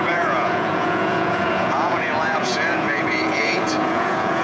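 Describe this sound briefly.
Outboard engines of SST 60 racing tunnel boats running flat out, a steady high-pitched whine whose pitch slides as the boats pass.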